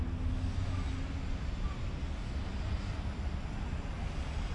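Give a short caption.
City traffic.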